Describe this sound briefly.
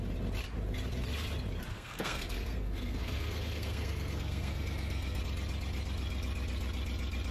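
Large truck's engine running under load as it pulls a stuck car by a tow strap.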